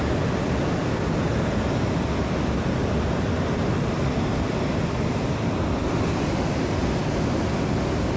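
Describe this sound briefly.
Steady rush of a fast river running over rapids.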